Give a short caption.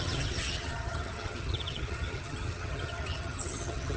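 Small birds chirping in short rapid trills a few times.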